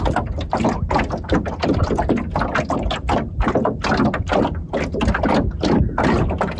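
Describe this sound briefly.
Water slapping and lapping against the hull of a small wooden sailing skiff under way, a quick irregular run of soft knocks over a low rumble of wind on the microphone.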